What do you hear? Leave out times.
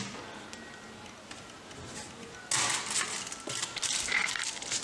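Hands pressing pizza dough into a foil-lined baking tin, the aluminium foil crinkling and rustling in short bursts.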